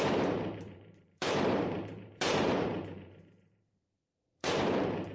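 AR-15 rifle with a Stag Arms 3G compensator firing five shots at an uneven pace, roughly a second apart, with a longer pause in the middle. Each shot is followed by a long echoing decay.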